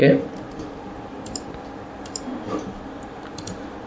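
A few faint computer mouse clicks, short and scattered.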